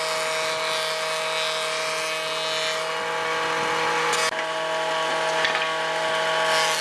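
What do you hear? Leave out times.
Combination jointer-planer running with a steady hum from its motor and cutterhead.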